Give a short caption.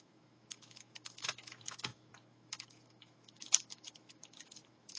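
A plastic 5x5 Rubik's cube being turned by hand: irregular clusters of light clicks and clacks as its layers rotate.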